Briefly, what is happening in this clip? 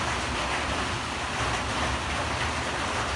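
Steady rushing noise that stays even throughout, with no distinct sounds standing out.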